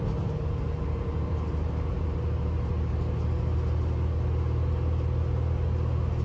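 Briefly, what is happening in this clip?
Inside the cabin of a 2010 New Flyer DE40LFA diesel-electric hybrid bus cruising at speed: a steady, loud low rumble of its Cummins ISL diesel engine and the road, with a faint whine over it that wavers slightly in pitch.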